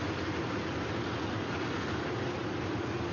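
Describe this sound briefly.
Steady drone of a field of IMCA stock car V8 engines running at low speed, circling slowly under caution.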